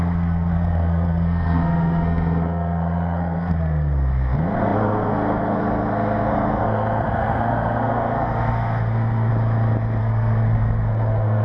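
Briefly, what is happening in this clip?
Stock exhaust of a Mazda 3 MPS with its 2.3-litre turbocharged four-cylinder, heard right at the tailpipe while driving. The engine note falls and rises several times with throttle and gear changes.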